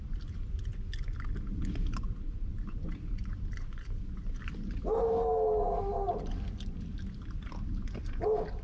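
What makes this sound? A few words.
dog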